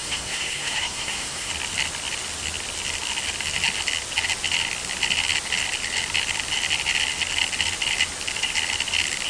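Steady scratchy crackle of fine ticks over a low rumble: water rushing and line noise picked up inside an underwater camera's housing as it is towed through the water on a fishing line.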